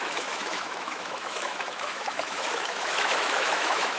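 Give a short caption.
Small waves lapping and splashing at the lake shore.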